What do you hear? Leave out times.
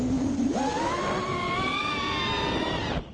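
Freestyle racing quadcopter's ZMX V3 brushless motors spinning 5-inch three-blade props, whining as the throttle changes.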